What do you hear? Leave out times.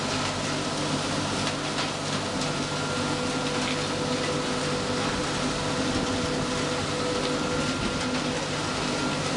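Sawdust briquette production line running steadily: a continuous machine noise of fans, ducting airflow and motors, with a constant hum under an even hiss.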